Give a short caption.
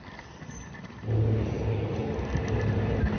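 Outdoor background noise with faint short high chirps.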